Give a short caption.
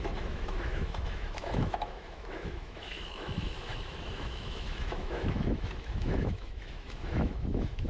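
Wind buffeting the microphone and a bicycle rattling over bumpy grass and dirt while ridden at race pace, with scattered knocks from the bumps.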